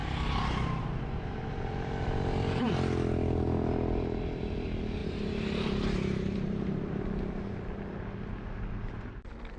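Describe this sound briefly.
Wind rushing over the microphone of a moving bicycle.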